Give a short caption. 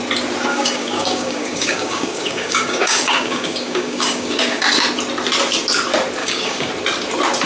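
Close-up eating sounds from oxtail being eaten by hand: scattered wet smacks, slurps and short clicks of fingers and food against plates.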